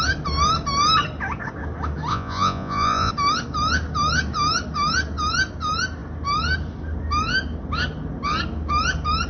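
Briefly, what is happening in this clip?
Juvenile butcherbird begging for food.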